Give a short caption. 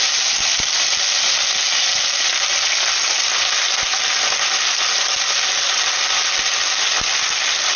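Drumstick leaves frying with shallots and dried chillies in hot oil in a steel kadai: a steady sizzling hiss, with a few light scrapes and ticks from a wooden spatula stirring them.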